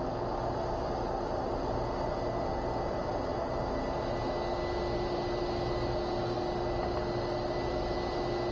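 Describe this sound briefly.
Table saw and shop dust collector running together: a steady, loud whir with a constant hum and a thin high whine.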